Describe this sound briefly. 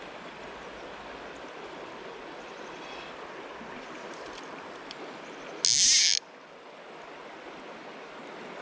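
River water flowing with a steady, even rush.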